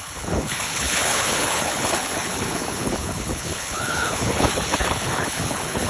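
Small sea waves breaking and washing onto a sandy shore, with wind buffeting the phone's microphone in gusts.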